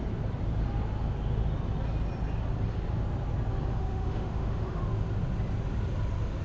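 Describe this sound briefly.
Street traffic: a motor vehicle's engine running with a steady low rumble, with a faint murmur of street sounds over it.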